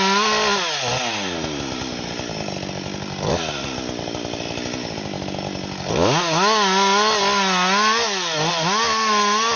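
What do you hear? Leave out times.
Husqvarna 560 XP two-stroke chainsaw cutting wood at full throttle, its pitch wavering up and down as the chain loads and frees in the cut.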